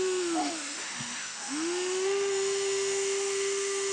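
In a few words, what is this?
electric motor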